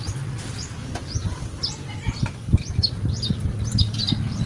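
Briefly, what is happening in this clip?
Metal clinks, knocks and tool sounds as the exhaust pipe is unfastened and pulled off a small stationary generator engine.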